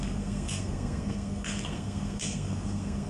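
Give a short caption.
Close-up eating of KFC fried chicken: wet smacks, chewing and the crackle of fingers tearing the meat and crispy skin, as irregular short clicks. A steady low hum runs underneath.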